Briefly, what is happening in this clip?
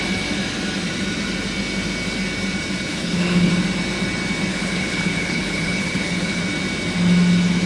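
SOWIN SZ-125E2 Swiss-type CNC lathe running with coolant flowing: a steady high whine over machine noise.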